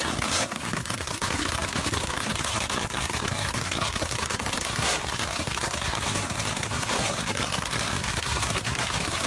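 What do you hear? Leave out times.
Race car engine with open exhaust running loud and steady at close range, filling the recording.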